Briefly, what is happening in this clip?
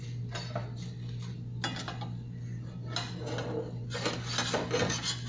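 A spatula scraping and clinking against a frying pan as pancakes are flipped.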